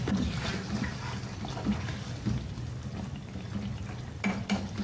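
Chicken karahi sizzling in hot ghee in a wok while a spatula stirs it through the thick gravy. There are two sharp knocks of the spatula against the pan near the end.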